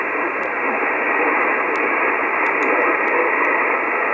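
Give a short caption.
Icom IC-9700 receiving in upper sideband on the RS-44 satellite's 70 cm downlink: a steady receiver hiss with faint wavering weak signals buried in it, and a few light clicks.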